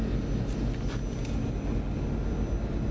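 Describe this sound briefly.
Steady low rumble of a passenger train running, heard from inside the carriage.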